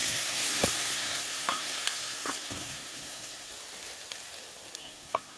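Food frying and sizzling over a fire. The sizzle starts suddenly loud and dies down slowly, with a few light clicks, likely from a utensil.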